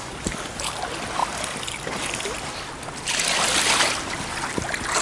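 Water splashing at the side of a boat about three seconds in, as a hooked giant trevally is grabbed by hand at the surface; otherwise steady sloshing water noise.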